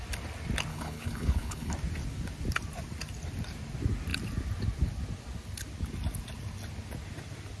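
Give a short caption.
A man chewing boiled meat close to the microphone, with scattered wet mouth clicks and lip smacks over a steady low rumble.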